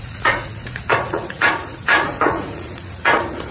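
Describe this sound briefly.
Steel spatulas scraping and clacking irregularly on a hot Blackstone steel griddle top as chopped meat and peppers are cut and pushed into portions, over a steady sizzle of the food frying.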